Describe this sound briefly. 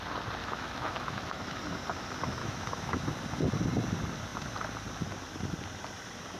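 A vehicle driving on a dirt road: a dense crackle from the tyres on gravel over a low, steady engine drone.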